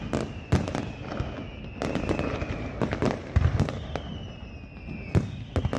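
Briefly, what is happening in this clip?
Aerial fireworks display: a rapid, irregular run of bangs and crackling reports from bursting shells.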